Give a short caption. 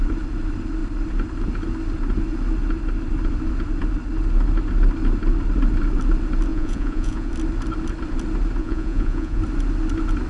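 Subaru Baja driving along a gravel road, heard from a camera on its roof rack: steady engine and tyre noise with scattered knocks and rattles from the rough surface.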